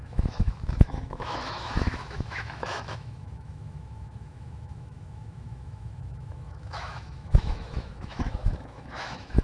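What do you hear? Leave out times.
Handheld camera handling noise, rustles and a few knocks in scattered bursts, with soft breathing, over a steady low hum.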